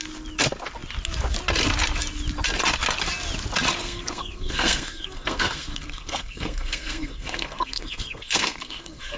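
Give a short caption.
Hens clucking in short held calls.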